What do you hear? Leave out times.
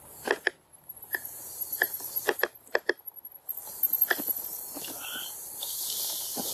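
RadRover fat-tire e-bike rolling through thick tall grass.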